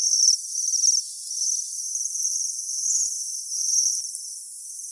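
Japanese waxwing calling: a string of high, thin trilled calls, one after another.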